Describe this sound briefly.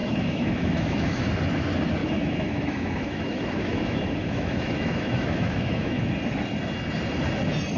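Freight train of covered hopper cars rolling steadily past at close range: a continuous rumble and clatter of steel wheels on the rails, with faint steady high tones over it.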